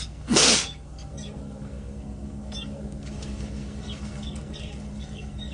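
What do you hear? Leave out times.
Birds calling in many short, quick, falling chirps over the steady low hum of a boat's engine.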